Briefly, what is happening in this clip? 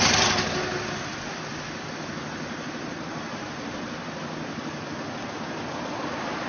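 Street traffic going by, veteran cars among modern cars.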